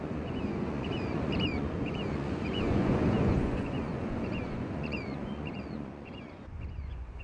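Waves washing on the shore with wind on the microphone, the surf swelling about three seconds in and easing off later. Over it, a run of short chirping bird calls, two or three a second.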